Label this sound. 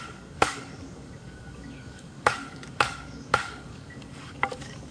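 bamboo chopping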